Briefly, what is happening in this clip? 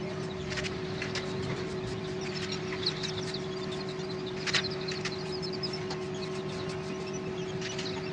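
Newly hatched quail chicks peeping, many faint short high chirps, over a steady electrical hum.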